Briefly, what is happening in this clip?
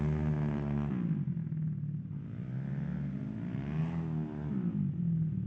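Tuned Yamaha Mio scooter with its single-cylinder four-stroke engine bored up to 150cc, revving up hard and dropping back over and over as it accelerates out of each turn of a cone course.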